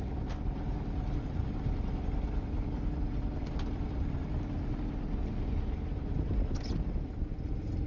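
A fishing boat's engine running steadily, a low rumble with a steady hum. A few short knocks and clatters from crab traps being handled, the clearest about six and a half seconds in.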